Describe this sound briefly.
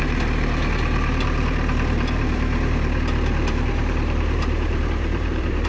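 Diesel engine running steadily at constant speed, with an even low hum.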